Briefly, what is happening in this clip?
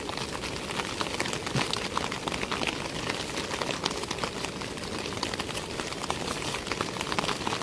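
Pot of water near the boil on a small gas canister camping stove.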